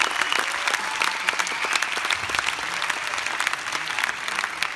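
Large audience applauding, many hands clapping at once, easing off a little toward the end.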